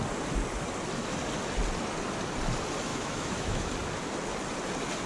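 Shallow river riffle: water rushing and splashing over rocks and grass clumps close to the microphone, a steady, even rush.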